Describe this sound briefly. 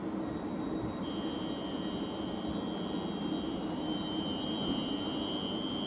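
Thameslink Class 700 Desiro City electric trains at a station platform, their traction equipment giving a steady high-pitched whine made of several tones.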